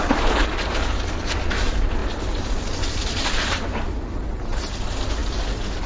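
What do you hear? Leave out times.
Bicycle ride: tyres rolling along the path, under a steady low rumble of wind buffeting the binaural microphones.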